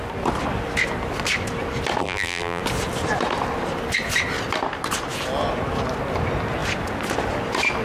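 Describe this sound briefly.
Tennis balls struck by racket strings and bouncing on a hard court.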